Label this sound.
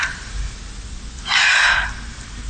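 breathing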